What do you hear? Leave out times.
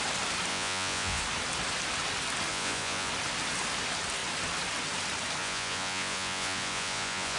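Steady rain falling, with scattered close drips.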